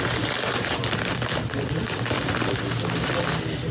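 Plastic packaging crinkling as a packet of underwear is handled and opened, in irregular rustles, the loudest about half a second and one and a half seconds in, dying away near the end.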